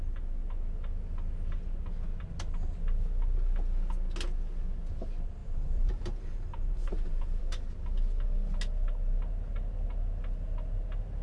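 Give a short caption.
Volvo FH truck's diesel engine running at low speed, heard from inside the cab as a steady low rumble, with repeated light clicks over it.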